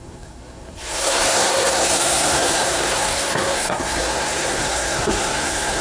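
Hot stock poured onto sautéed arborio rice in a hot stainless pot: a sudden loud hiss about a second in that settles into steady sizzling and bubbling. A few short knocks, likely the wooden spoon against the pot, sound over it.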